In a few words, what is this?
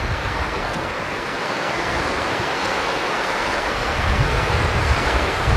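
ocean waves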